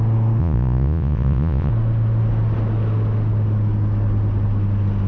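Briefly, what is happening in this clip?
Turbocharged inline-four of a modified Mitsubishi Lancer Evolution VIII droning steadily at cruising speed, heard from inside the cabin.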